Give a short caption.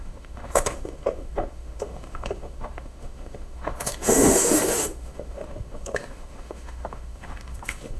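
Close-miked chewing and slurping of creamy pasta noodles.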